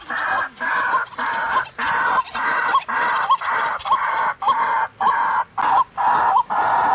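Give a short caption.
White-breasted waterhen calling.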